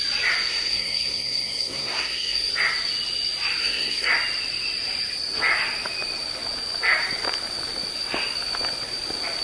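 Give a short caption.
Steady high-pitched insect drone.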